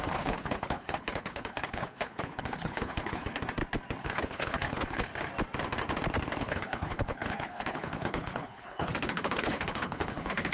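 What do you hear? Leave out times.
Automatic gunfire in long, rapid, near-continuous bursts.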